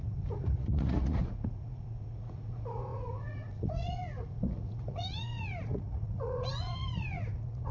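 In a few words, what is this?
kitten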